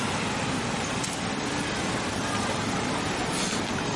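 Street traffic: motorcycles, scooters and cars passing, with their engines making a steady din. A short hiss comes near the end.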